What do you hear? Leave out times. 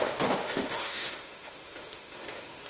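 Spinning back kicks striking a padded kicking shield.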